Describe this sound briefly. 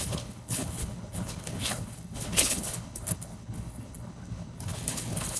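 Irregular light clicks and rustles over a low steady hum.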